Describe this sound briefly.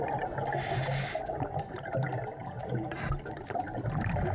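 Underwater sound of a scuba diver breathing through a regulator.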